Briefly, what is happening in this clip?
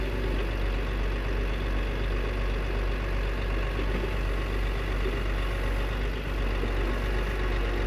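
DAF eight-wheel grab lorry's diesel engine running steadily while it powers the crane and grab loading soil.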